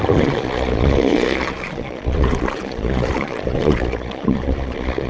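Canoe paddles dipping and pulling through lake water, with repeated splashing strokes and water rushing past the hull. Wind rumbles on the microphone underneath.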